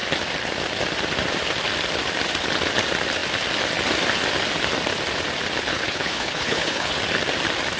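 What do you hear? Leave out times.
Heavy rain drumming on the fly of a Naturehike Opalus 2 tent, heard from inside the tent.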